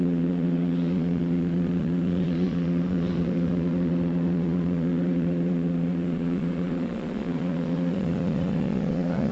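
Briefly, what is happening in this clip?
An engine running steadily at a constant speed throughout, with faint voices over it.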